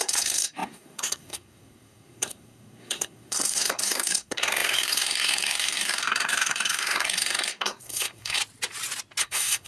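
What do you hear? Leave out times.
Steel powder being spread and levelled by hand inside a steel welding canister: scattered light metal clicks.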